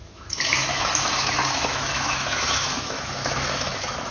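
Lukewarm water pouring steadily through a plastic funnel into a plastic spray bottle, starting about half a second in.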